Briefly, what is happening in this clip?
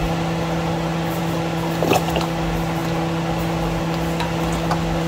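Steady electrical hum from a kitchen appliance, with a few light clicks and taps of a baster against a stainless steel pot.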